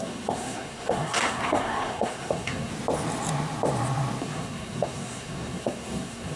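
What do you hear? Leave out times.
Dry-erase marker writing on a whiteboard: the tip taps and scratches in short, irregular strokes as a formula is written out.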